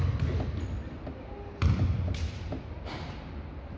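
A basketball bouncing on a gym floor: a few separate thuds, the clearest a bit under two seconds in and another about half a second later, each trailing off in the hall's echo.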